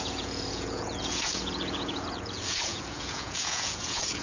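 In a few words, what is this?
scythe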